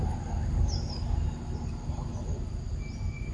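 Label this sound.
bird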